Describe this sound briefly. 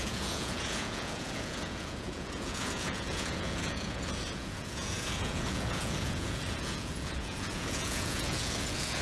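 Covered hopper cars of a long freight train rolling past: a steady rumble of steel wheels on rail, with scattered clanks from the cars' running gear.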